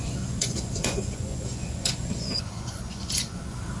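A few faint sharp clicks of small metal and plastic spincast-reel parts being handled as the retaining clip comes off the shaft and the pieces are separated, the loudest about a second in.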